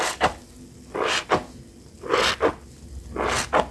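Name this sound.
soap foam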